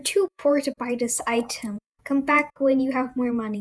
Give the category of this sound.
Speech > Solo speech